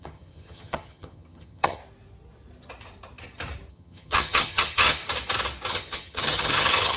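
Cordless impact driver running in the jockey wheel clamp bolts. A few single clicks come first. About halfway through come several short bursts of rapid hammering, then a longer burst near the end as the bolts are tightened up.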